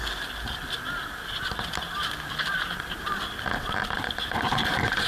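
Newborn mini pig piglets squeaking and grunting as they play-fight. Scuffling and clicks of small trotters on paving grow louder about three and a half seconds in.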